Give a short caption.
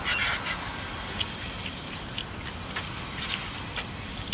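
Close-up eating sounds: rice noodles in curry sauce being chewed and slurped, with a metal spoon clinking and scraping in a metal tray.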